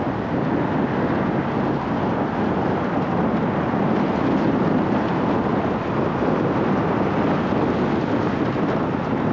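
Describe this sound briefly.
Wind rushing over the helmet and microphone with tyre and road noise from a scooter riding at around 20 mph.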